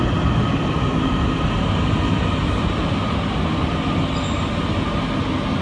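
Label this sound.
train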